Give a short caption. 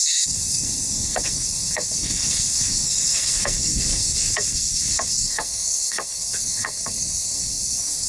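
Metal spoon clinking and scraping in an enamel bowl as red paste is stirred, over a steady chirring of crickets.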